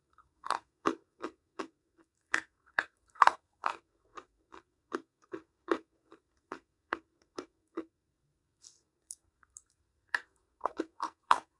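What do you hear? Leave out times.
Chalky clay being bitten and chewed.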